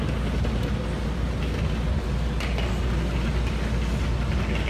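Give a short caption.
Steady low rumble of background room noise with no distinct events, only a few faint clicks.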